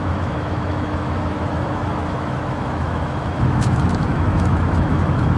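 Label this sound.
car engine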